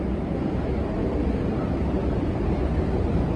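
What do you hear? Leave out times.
New York City subway train noise in an underground station: a steady low rumble throughout.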